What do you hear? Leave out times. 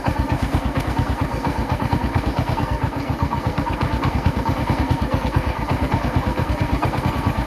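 A vehicle engine idling steadily: a fast, even pulse under a steady hum.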